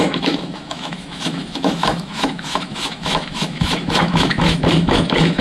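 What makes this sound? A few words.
crank end cap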